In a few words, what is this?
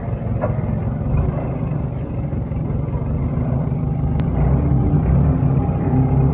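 forklift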